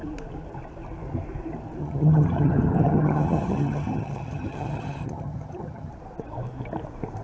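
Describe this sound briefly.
Underwater sound of a scuba diver breathing through a regulator.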